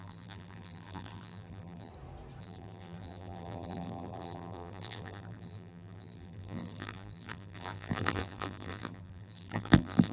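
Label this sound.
pulse oximeter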